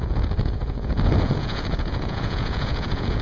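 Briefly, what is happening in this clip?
Helicopter in flight with its doors off: steady rotor and engine noise mixed with wind rushing through the open cabin.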